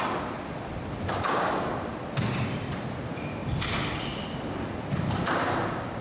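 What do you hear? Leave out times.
A squash rally.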